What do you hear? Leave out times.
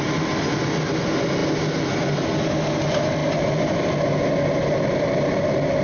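Oil furnace running on stage-two heat: the oil burner firing and the blower pushing air through the ductwork, a loud, steady rumble with a low hum.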